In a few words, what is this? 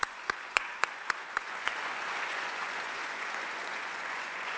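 applause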